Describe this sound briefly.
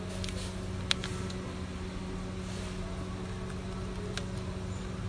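A steady low mechanical hum, with a few short faint clicks over it.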